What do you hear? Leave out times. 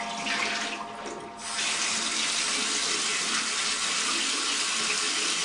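Hot water running from a bathroom tap into a shaving bowl to warm it before lathering.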